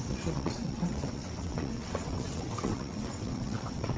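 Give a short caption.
Insects trilling in a faint, steady, high-pitched chorus on a late-summer evening, with scattered light footsteps on stone paving.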